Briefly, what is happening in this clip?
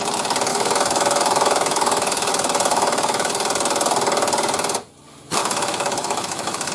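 Old Rodac pneumatic air ratchet running on a socket extension, rattling in long runs broken by several short pauses, as it is run back and forth on a rusted fender bolt to break it loose without snapping it.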